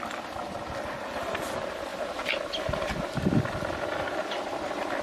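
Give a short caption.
Open wood fire crackling under a cooking pot while a metal spoon stirs chopped tomatoes.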